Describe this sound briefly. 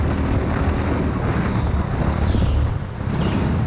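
A go-kart's small engine heard from on board, running hard with its pitch rising and falling as the kart speeds up on the straights and slows for the corners.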